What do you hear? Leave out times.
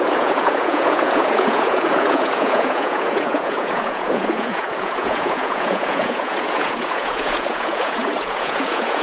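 Fast river current rushing steadily.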